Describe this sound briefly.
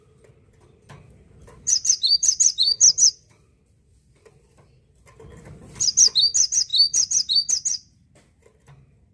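Cinereous tit singing.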